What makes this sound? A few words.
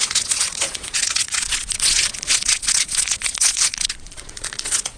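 candy wrapper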